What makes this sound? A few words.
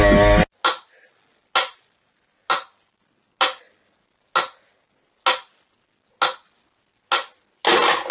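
ticking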